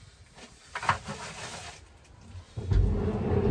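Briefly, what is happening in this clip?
Scattered faint knocks and rustles of handling.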